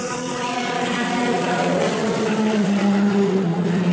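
A pack of mini stock race cars running on a dirt oval. Several engine notes overlap, sliding down in pitch over the first couple of seconds and then holding and climbing again as the cars go through the turn.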